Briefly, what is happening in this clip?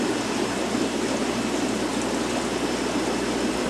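Air bubbling up through aquarium sponge filters: a steady rush of bubbling water over a low, even hum.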